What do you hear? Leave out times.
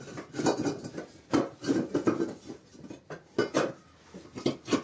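Hollow bricks clacking and knocking against one another as they are lifted from a stack and set down side by side on a dirt floor, in irregular clusters of sharp clatters.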